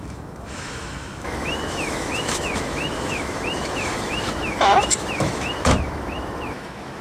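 Car's warning chime beeping about twice a second while the door stands open, with a couple of knocks from the door and seat as someone climbs in; the sharpest knock comes about six seconds in, and the chime stops shortly after.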